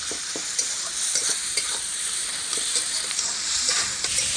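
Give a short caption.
Sliced onions sizzling in hot oil in a metal kadai, stirred with a metal spatula that scrapes and clicks against the pan.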